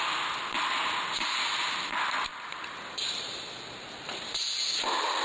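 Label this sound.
tennis ball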